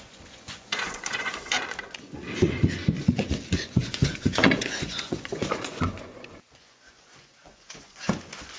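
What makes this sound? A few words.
footsteps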